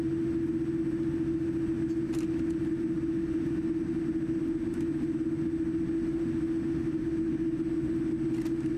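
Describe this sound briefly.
Cabin noise of a Boeing 787-9 airliner taxiing.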